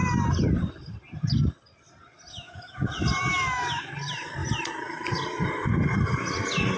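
Black stray cat meowing twice, a slightly falling call of about a second at the start and a shorter one near the middle. Short falling bird chirps come in between, over low rumbling noise.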